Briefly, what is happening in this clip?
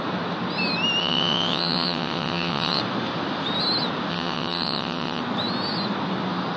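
Birds calling.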